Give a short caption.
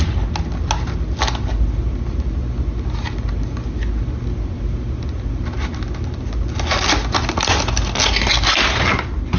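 A small cardboard box and a clear plastic blister tray being handled and opened, giving scattered clicks and crinkly rustling of thin plastic and card.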